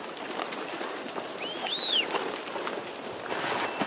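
A flock of pack sheep and goats moving over stony ground, a steady shuffle of hooves with scattered small knocks. About two seconds in, a high whistle rises and falls.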